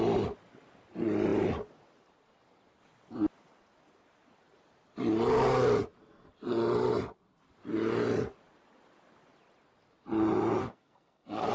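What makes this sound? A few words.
bear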